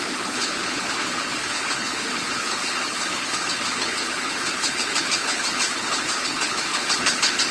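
Steady mechanical hum of a running motor, with a faint rapid ticking over it for much of the time.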